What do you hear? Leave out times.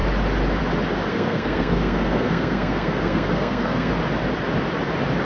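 Steady, even hiss of background noise, with no distinct handling clicks of the beads.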